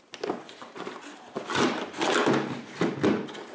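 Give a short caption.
Cardboard toy box being opened and unpacked by hand: irregular rustling and scraping of cardboard and plastic wrapping, with scattered thunks and knocks as the contents are handled.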